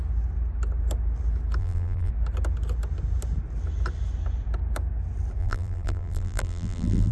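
Metal spanner clicking and clinking on a truck battery's terminal clamp nut as the clamp is tightened after reconnecting the battery, in short irregular clicks. A steady low rumble runs underneath.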